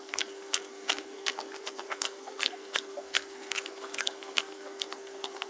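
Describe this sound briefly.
Shih tzu chewing and gnawing on a small piece of corn: a long run of irregular crunching clicks.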